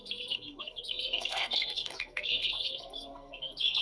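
Aseel chicks peeping, many high chirps overlapping without pause. A short scratchy rustle comes about one and a half seconds in.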